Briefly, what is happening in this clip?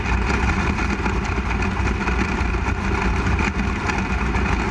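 360 sprint car's V8 engine running at a steady pitch, heard from a camera mounted on the car, with the engines of the other sprint cars close by mixed in.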